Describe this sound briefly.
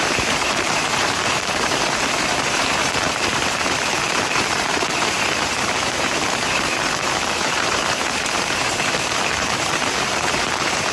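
Heavy rain falling steadily: a dense, even hiss of rain with many small drop ticks.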